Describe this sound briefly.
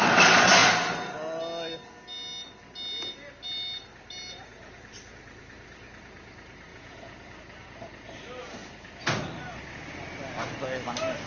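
Truck unloading long steel I-beams: a short run of reversing-alarm beeps early on, a single knock.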